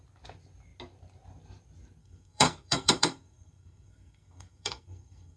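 A plastic spoon stirring thick mung bean stew in a stainless steel pot, clicking against the side of the pot now and then, with a quick run of four louder knocks a little past the middle.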